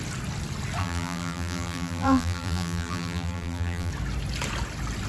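Steady trickle of water from an inflatable whale pool's sprinkler spout falling into the pool water. A short child's vocal sound comes in briefly about two seconds in.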